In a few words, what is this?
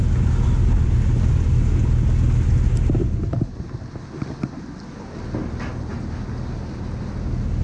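motor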